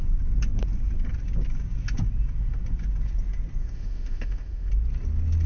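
Inside a Honda car being driven slowly: low engine and road rumble, with a few light clicks and jingles from keys swinging in the ignition. A steadier low drone sets in near the end.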